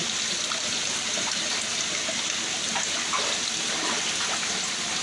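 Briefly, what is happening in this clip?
Water running steadily into a shallow concrete hatchery tank, an even, unbroken rush.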